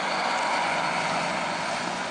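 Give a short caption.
Volvo D13 diesel engine of a Prevost H3-45 motor coach, driving through an Allison B500R6 automatic transmission, pulling away from a stop and accelerating past.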